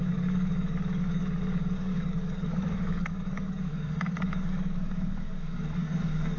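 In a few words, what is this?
boat engine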